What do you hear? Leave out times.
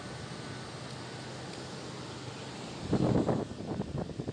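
Steady outdoor wind noise rumbling on a phone microphone.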